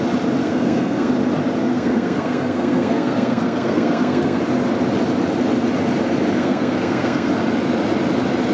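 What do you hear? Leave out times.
Loud, steady mechanical drone of machinery running, with a constant low hum that never changes.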